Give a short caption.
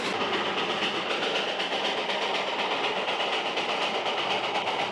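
Darjeeling Himalayan Railway narrow-gauge steam train running, with two whistle blasts.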